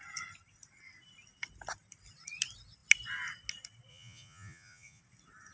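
Mustard seeds popping and spluttering in hot oil in a clay pot, a scattering of sharp irregular pops. This is the tempering stage, when the oil is hot enough to make the seeds burst.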